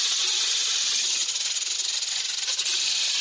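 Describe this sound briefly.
Angle grinder grinding down welds on a steel car floor pan.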